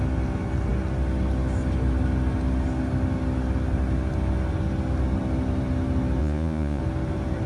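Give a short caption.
Steady engine and airflow noise inside the cabin of a Boeing 757-200: a constant drone with several steady tones over a low rumble.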